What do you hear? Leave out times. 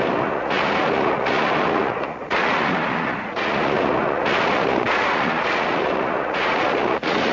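Battle gunfire on an old newsreel soundtrack: repeated shots and heavier blasts over a continuous rumble.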